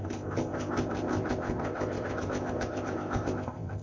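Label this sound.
sewing machine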